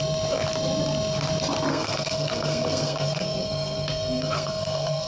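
A pen scratching and tapping as it writes on a plastic-wrapped package, struggling to mark the plastic, heard as small irregular scratches and clicks over a steady low hum.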